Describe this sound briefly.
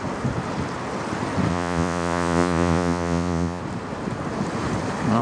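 Wind buffeting the microphone over river water washing against the shore, a steady noisy rush that swells and eases.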